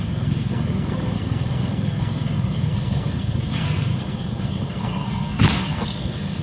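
A steady low mechanical hum, with one sharp click about five and a half seconds in.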